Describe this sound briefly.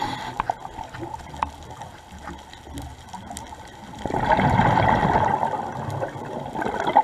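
A scuba diver breathing underwater through a regulator.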